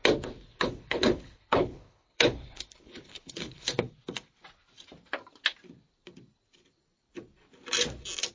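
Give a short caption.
Wood being chopped and knocked by hand.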